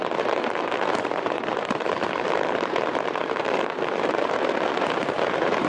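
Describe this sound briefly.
Fireworks display: a dense, continuous crackling of many small bursts.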